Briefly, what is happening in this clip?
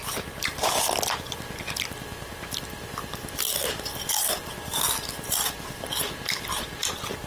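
Close-up crunching and chewing of Oh!Potato, crisp Korean potato snack sticks, in repeated bites.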